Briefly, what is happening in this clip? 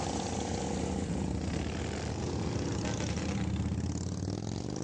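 Motorcycle engines running as cruiser motorcycles ride slowly past one after another, a bike close by the loudest.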